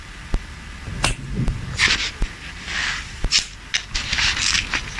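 Washi tape being peeled off its roll and laid on a paper notebook page: several short rasping peels and a few sharp clicks.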